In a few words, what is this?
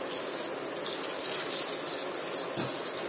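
pouring syrup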